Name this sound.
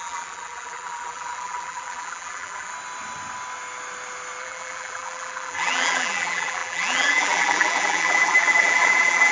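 power drill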